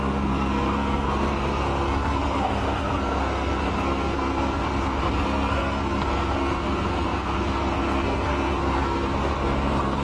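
Ski-Doo Mach Z snowmobile's two-stroke engine idling steadily, a constant low hum with no change in speed.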